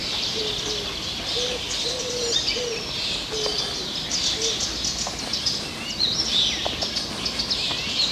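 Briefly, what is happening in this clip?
Several songbirds singing at once, with dense overlapping chirps and trills.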